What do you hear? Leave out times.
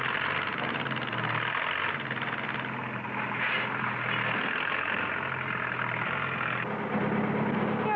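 Engine of a scrap-yard crane with a lifting magnet running steadily, with metal clanking now and then.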